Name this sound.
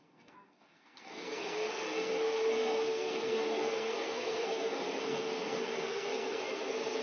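vacuum cleaner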